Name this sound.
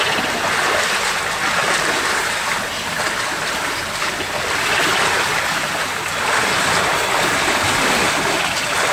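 river water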